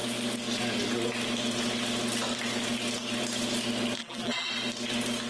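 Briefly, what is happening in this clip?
Bacon frying in a pan, a steady sizzle with a few light taps of metal tongs as strips are lifted out, over a steady low hum.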